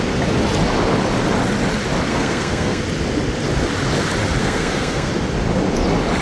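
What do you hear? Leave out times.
Small ocean waves lapping and splashing against a seaweed-covered reef shelf, a steady rush of surf with no distinct breaks. Wind buffets the microphone, adding a low rumble underneath.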